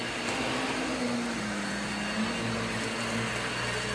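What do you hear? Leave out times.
Vacuum cleaner running steadily while it is pushed over carpet, with a wavering hum and a few short knocks.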